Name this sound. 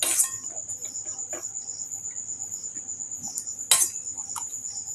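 cricket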